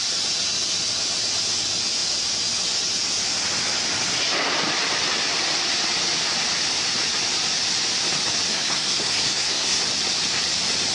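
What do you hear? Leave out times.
Dump semi-trailer raising its coal-loaded tipper body: a loud, steady rushing hiss with no change in level.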